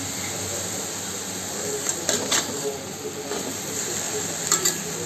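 Pumpkin leaves frying in oil in a metal pan with a steady sizzle, and a metal spatula scraping and clicking against the pan several times from about one and a half seconds in.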